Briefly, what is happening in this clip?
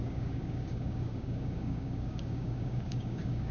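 A steady low hum runs throughout, with light clicks and taps of clear acrylic stamp blocks being handled and set down on a craft mat.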